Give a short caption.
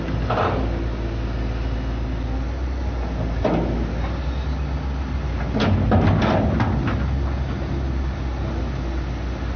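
Hitachi Zaxis 130 amphibious excavator's diesel engine running steadily under load on its pontoon tracks.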